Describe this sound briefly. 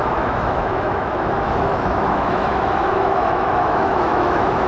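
Steady motorway traffic: lorries and cars passing at speed, a continuous rush of tyre and engine noise with faint engine notes from individual trucks rising and fading as they go by.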